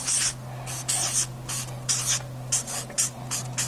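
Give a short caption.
Marker pen writing on a flip chart pad.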